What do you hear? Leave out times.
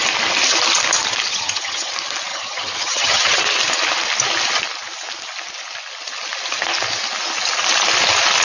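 Mutton kofta (minced-meat balls) deep-frying in hot oil: a dense, crackling sizzle that swells and fades in loudness several times.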